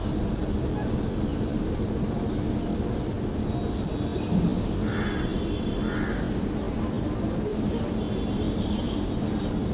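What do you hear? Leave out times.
Industrial sewing machine running with a steady low hum as the fabric is stitched, with faint high bird chirps now and then.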